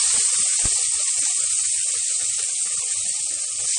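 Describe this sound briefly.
Chopped onions frying in hot vegetable oil.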